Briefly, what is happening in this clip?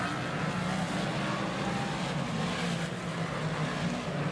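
Big-block dirt modified race cars running at racing speed: a loud, continuous V8 engine drone whose pitch rises and falls slightly as the cars circle the track.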